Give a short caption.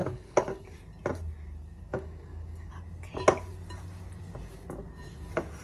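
Hands rubbing and tossing crumbled flatbread with flaxseed in a glass bowl.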